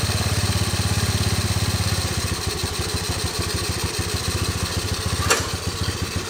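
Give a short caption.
Honda Navi's small air-cooled 109 cc four-stroke single-cylinder engine running steadily at idle.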